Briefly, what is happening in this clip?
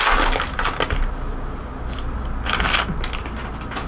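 Silver foil wrapper of a 2018 Topps Tier One baseball card pack being torn open and crinkled, in several short bursts.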